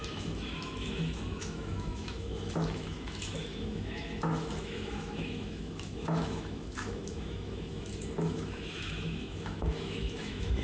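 Hand squishing and mixing chicken pieces in a wet marinade in a glass bowl: faint wet squelching, with a short tap or click every second or two.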